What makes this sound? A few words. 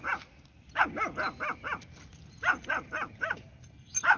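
dog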